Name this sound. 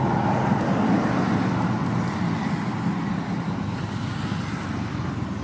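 vehicle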